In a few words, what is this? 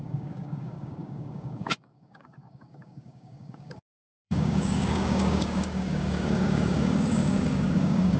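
background noise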